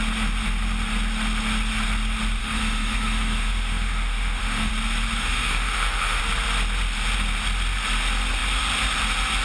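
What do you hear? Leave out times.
Onboard sound of a Planet-Hobby Cessna 185 RC floatplane in flight: its roughly 3 kW motor and propeller drone steadily, the hum shifting in pitch a few times with the throttle, under heavy wind rush on the on-board camera's microphone.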